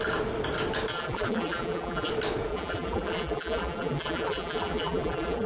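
Light, irregular metallic clicks and ticks as the spring-tension adjuster on a Sunko 788H spot welder's electrode arm is turned and handled, over a faint steady hum.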